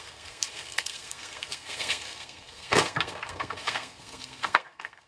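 Tree branches and twigs rustling and snapping as a person crashes about in them, with a run of sharp cracks; the loudest snaps come about two and a half seconds in and just before the end, after which the sound suddenly drops away.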